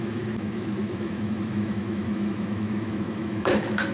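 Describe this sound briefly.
Seasonings being added by hand to a pot of simmering vegetables and meat on a gas stove.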